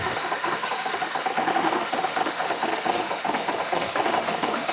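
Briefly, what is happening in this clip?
Mine train roller coaster climbing a chain lift hill, heard from aboard the train: a fast, continuous clatter of the lift chain and anti-rollback ratchet.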